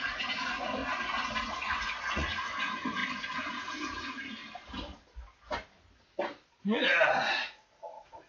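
Tap water running steadily into a container, cut off about five seconds in, followed by a few light knocks.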